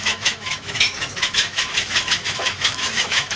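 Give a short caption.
A woman in labor panting rapidly through an oxygen mask.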